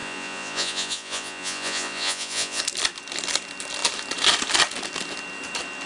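Crinkling and rustling of a trading card pack's wrapper being handled, in a quick irregular run of crackles that starts about half a second in and dies away near the end.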